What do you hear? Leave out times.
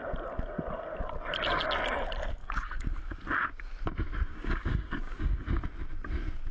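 Sea water splashing and sloshing around an action camera on a pole as it dips in and out of the choppy surface, with irregular knocks and bubbling throughout.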